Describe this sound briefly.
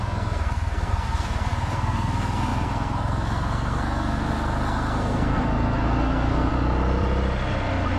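Yamaha Serow dual-sport motorcycle's single-cylinder four-stroke engine running steadily while the bike is ridden along, heard from on board with road noise.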